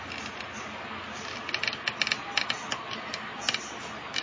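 A cat eating at a dish, its chewing and mouth sounds making a quick run of sharp clicks starting about one and a half seconds in and lasting a couple of seconds, over a steady background hiss.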